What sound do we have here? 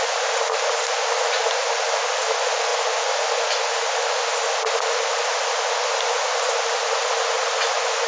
Sound effects > Animals
Recorded with TASCAM DR100mk2 +rode stereo mic. Night time field grasshoppers crickets
night, crickets